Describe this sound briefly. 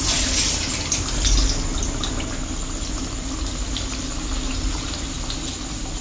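Urad dal vada batter dropped into hot oil.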